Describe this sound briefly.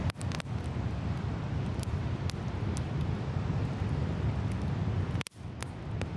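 Driftwood campfire crackling, with sharp pops scattered through it, over a steady low rumble of ocean surf.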